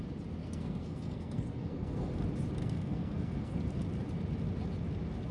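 Airbus A321-200 cabin noise during the landing roll on the runway: a loud, steady rumble of engines and wheels.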